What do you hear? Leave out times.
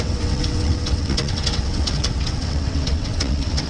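Steady engine and road rumble of a moving vehicle, heard from on board, with frequent light clicks and rattles.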